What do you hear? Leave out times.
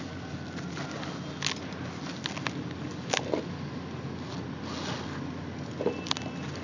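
Hands crumbling and pressing gritty concrete pieces in cement water in a plastic tub.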